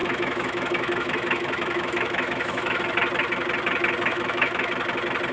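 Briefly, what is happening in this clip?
An engine running steadily at a constant pitch.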